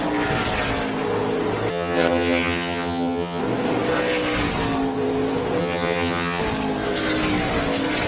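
NASCAR Cup stock cars' V8 engines running loud and continuous as several cars pass, their pitch rising and falling in waves as each car goes by.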